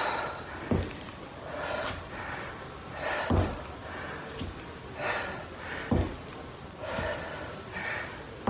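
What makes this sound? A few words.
breathing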